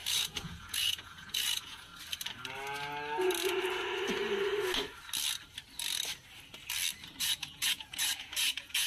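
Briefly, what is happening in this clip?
Socket ratchet wrench clicking in quick runs while it undoes the bolts of a tractor's PTO housing cover. A few single sharp metal clinks stand out above it.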